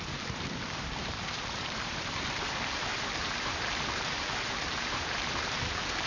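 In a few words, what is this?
fountain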